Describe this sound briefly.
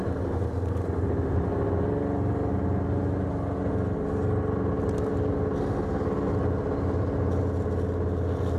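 Engine of the vehicle towing a sled, running steadily.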